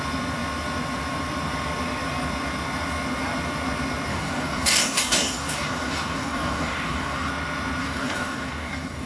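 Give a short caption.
Amtrak ACS-64 electric locomotive standing with its equipment running: a steady hum with a high, even whine.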